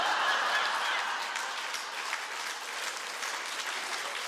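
Audience applauding, loudest in the first second or so and then easing slightly but carrying on.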